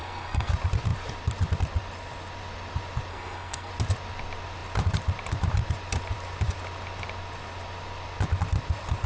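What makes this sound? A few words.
keyboard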